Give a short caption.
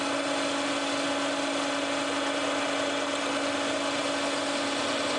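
Metal lathe running steadily, with a constant machine hum and whine, while its cutting tool turns a metal bearing cap.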